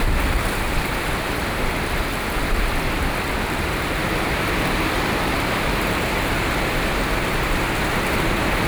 宜蘭市小東里, Yilan County - Heavy rain
Traffic Sound, Next to the railway, Heavy rain, Trains traveling through
Sony PCM D50+ Soundman OKM II
Yilan City, Yilan County, Taiwan, 22 July 2014